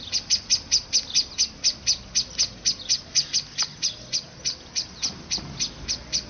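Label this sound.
blackbird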